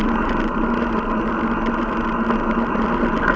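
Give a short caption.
Steady road and riding noise from a bicycle-mounted action camera on the move: tyre and vibration rumble with a constant hum, punctuated by a handful of sharp clicks and knocks over bumps.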